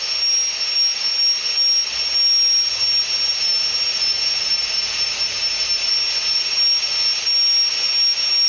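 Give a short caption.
High-speed dental handpiece with a diamond bur shaping a composite buildup on a plastic molar.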